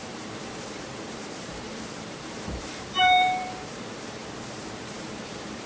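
A single short, bright ding about three seconds in: several clear ringing tones that fade within half a second, just after a soft thump. Otherwise quiet room tone.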